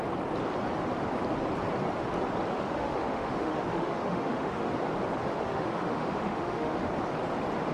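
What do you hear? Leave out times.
Shallow river running over rocks and rapids: a steady rush of moving water.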